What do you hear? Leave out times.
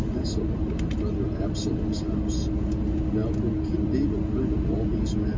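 Steady road and engine rumble inside a car cruising on a highway, with a voice speaking faintly under the noise throughout.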